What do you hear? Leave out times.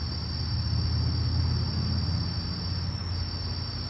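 Crickets chirping in a steady, unbroken high-pitched trill.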